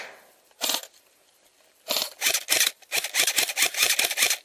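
Airsoft electric gun (AEG) firing close by: a single shot at the start, another about a second in, then rapid strings of shots from about two seconds in, roughly ten a second, stopping shortly before the end.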